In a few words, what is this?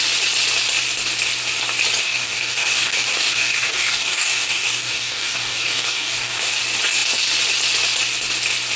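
hiss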